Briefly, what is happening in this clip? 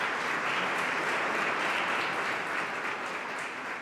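Audience applauding.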